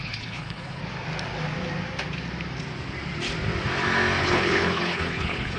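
A motor vehicle engine running steadily, swelling louder around three and a half to four and a half seconds in before easing off.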